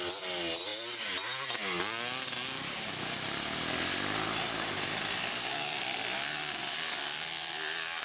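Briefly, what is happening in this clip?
Engines of 250 cc race quads revving hard, their pitch climbing and falling again and again as the riders accelerate and back off along the track.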